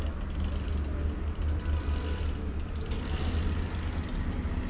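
Mechanical ratcheting clicks, like a pawl-and-ratchet mechanism, over a steady low rumble.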